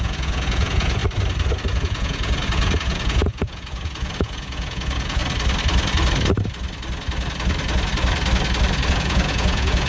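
Narrowboat engine running steadily with a low, even throb.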